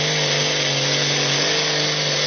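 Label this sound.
tractor engine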